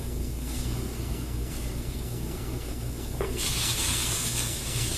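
Steady low hum, with a faint click about three and a half seconds in followed by a soft hiss.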